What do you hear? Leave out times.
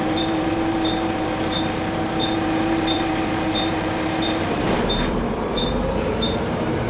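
Double-decker bus engine idling, heard from the upper deck.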